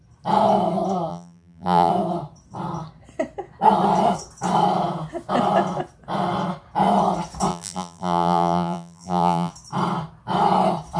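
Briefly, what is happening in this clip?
Small dog play-growling while tugging a suction-cup rope toy with its teeth.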